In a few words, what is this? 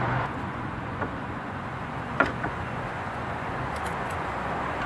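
bike rack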